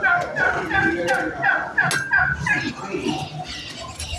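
An animal calling in a rapid run of short falling notes, about four a second, that dies away about two and a half seconds in, with one sharp click near the middle.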